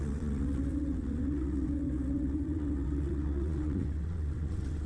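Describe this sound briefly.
Shrimp trawler's engine and deck machinery running.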